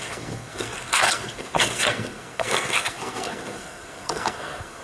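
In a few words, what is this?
plaster trowel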